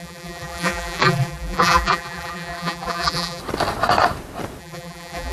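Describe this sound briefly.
Handling noise from the camera being picked up and repositioned.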